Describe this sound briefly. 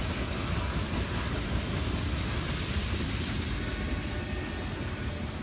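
CSX coal train's open-top coal cars rolling past.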